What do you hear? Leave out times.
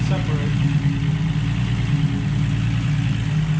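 Turbocharged 24-valve VR6 engine in an Audi S4, freshly started.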